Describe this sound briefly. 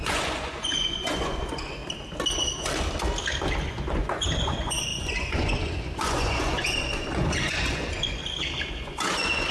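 Badminton rackets striking shuttlecocks in quick, irregular succession from several courts at once, mixed with short high squeaks of sneakers on the wooden gym floor, echoing in a large hall.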